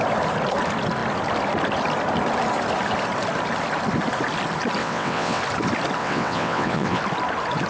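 Water trickling and washing along the hull of a Beneteau First 20 sailboat, with a few light knocks scattered through.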